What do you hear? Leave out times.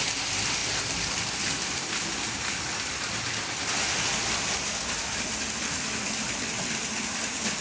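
Several Plarail Advance battery-powered toy trains running at once on plastic track: a dense, steady whirring rattle of their small gear motors and wheels.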